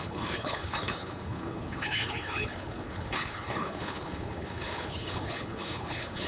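Long metal spatula scraping and stirring masala in oil around a large aluminium cooking pot, with a few sharp knocks of the spatula against the pot. A vehicle horn toots briefly in the background about one and a half seconds in.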